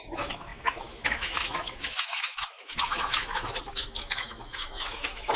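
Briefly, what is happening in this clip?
Close-up chewing and biting of fried chicken leg pieces and an egg roll by two people, a run of irregular small mouth clicks and smacks.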